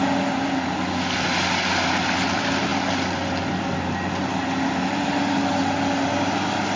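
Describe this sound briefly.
Komatsu PC200 hydraulic excavator's diesel engine running steadily under working load, its pitch dipping and rising a little as the arm and bucket move through mud.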